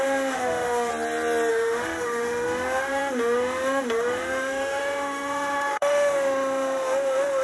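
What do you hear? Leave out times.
Moto2 racing motorcycle's Triumph 765 three-cylinder engine held at high revs in a burnout, the rear tyre spinning in place.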